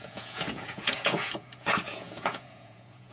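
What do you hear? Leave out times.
Handling noise from a clear plastic curve ruler and a pencil on a pad of graph paper.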